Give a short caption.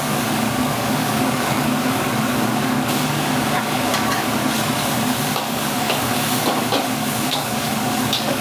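Chicken fried rice being stir-fried in a wok, the metal spatula scraping and clacking against the pan in quick, irregular strokes over continuous sizzling. A steady low hum runs underneath.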